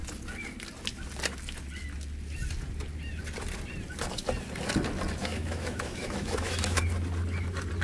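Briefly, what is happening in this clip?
Hands rubbing and wiping soapy foam over a tractor's painted metal panels and engine, making irregular rubbing and knocking noises, with birds calling in the background.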